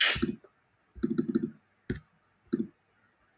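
A woman's short sharp puff of breath, then a brief low vocal murmur, a single soft click and one more short vocal sound.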